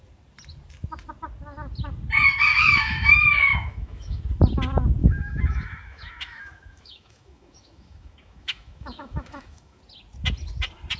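Chickens clucking, and a rooster crowing once for about a second and a half starting about two seconds in. A loud low rumble comes about five seconds in, and short sharp clicks near the end are scissors snipping a hen's crest feathers.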